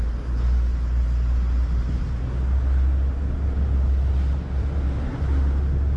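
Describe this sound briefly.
Motorboat under way: a steady low rumble of engine and water rushing past the hull, with wind on the microphone.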